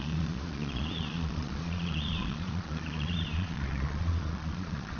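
An animal calling outdoors: four high notes, each rising then falling, about one a second. About four and a half seconds in, a fast run of short clicking pulses starts. A steady low rumble sits underneath.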